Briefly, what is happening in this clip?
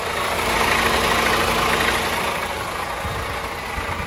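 DAF XF106 truck's Paccar 440 bhp Euro 6 diesel engine idling steadily.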